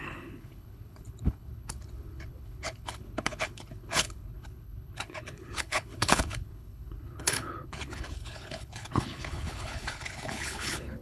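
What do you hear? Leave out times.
Thin cardboard card box being torn and prised open by hand: scattered sharp clicks and crinkles with short tearing rustles, and a longer rustle later on.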